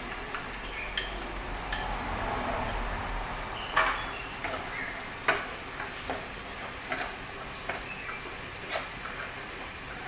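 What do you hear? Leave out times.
Snails braising in a lidded frying pan on a gas burner.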